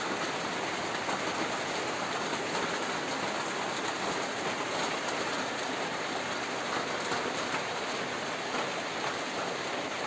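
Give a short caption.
Heavy hailstorm: hail pelting down in a dense, steady noise that never lets up.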